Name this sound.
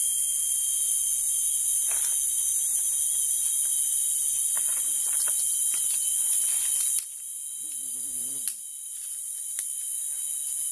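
insects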